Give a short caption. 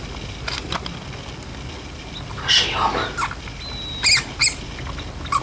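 Degus squeaking.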